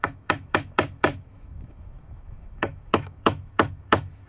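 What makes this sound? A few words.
hammer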